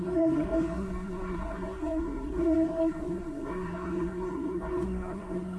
REWE Parkplatz, Essen, Deutschland, Glockengeläut, St. Hubertus
Essen, Germany, 11 August, 14:55